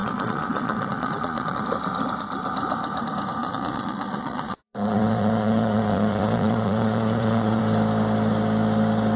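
Small Hidea outboard motor on a fishing kayak running at idle, then, after a short break about four and a half seconds in, running steadily under way at one even pitch.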